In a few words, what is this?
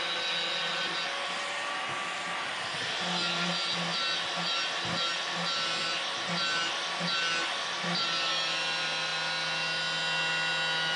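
angle grinder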